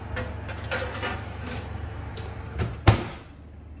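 A few scattered clicks and knocks, with one much louder knock about three seconds in, over a steady low hum.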